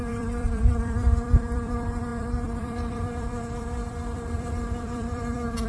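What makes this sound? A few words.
honeybee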